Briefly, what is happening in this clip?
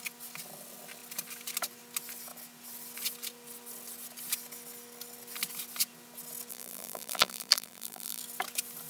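Cloth wiping a finish onto a birch plywood panel: faint rubbing with many scattered small clicks and taps, over a steady electrical hum.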